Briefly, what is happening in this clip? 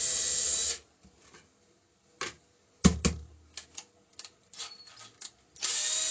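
A 12-volt IZOM cordless drill boring holes into a thin wooden board.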